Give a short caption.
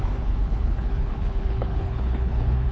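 Road traffic: motor vehicle engines running close by, a steady low rumble with a constant hum.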